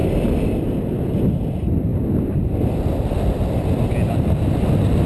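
Steady, loud wind rushing over the microphone of a paraglider in flight.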